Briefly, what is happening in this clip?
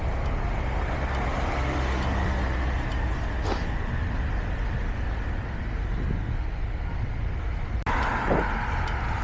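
Wind rushing over a small action camera's microphone and tyre noise while riding a bicycle.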